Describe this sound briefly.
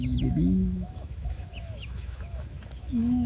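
Pekin ducklings peeping: many short chirps repeated rapidly throughout.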